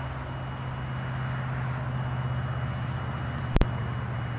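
Steady low hum and hiss with one sharp click about three and a half seconds in.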